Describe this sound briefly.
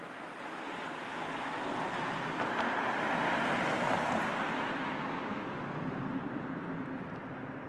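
Road traffic: a motor vehicle passes.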